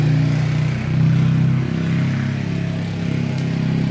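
Steady low mechanical drone, like an engine or motor running, holding an even pitch with a brief dip in level about a second in.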